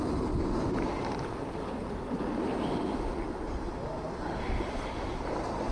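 Wind rumbling on the microphone over the steady wash of sea waves against a stone pier wall.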